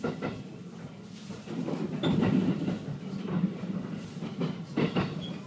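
Inside a JR West Special Rapid electric train rolling over the tracks: a steady low running rumble with a few sharp wheel clacks, mostly in pairs, as the bogies cross rail joints and points on the approach into the station.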